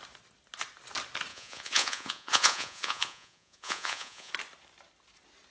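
Crinkling of a plastic packet of raw cacao powder being opened and handled, in four short rustling spells that die away about four and a half seconds in.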